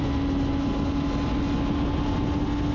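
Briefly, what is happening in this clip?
Suzuki GSX-S1000's inline-four engine running at a steady cruise over a constant rush of wind and road noise.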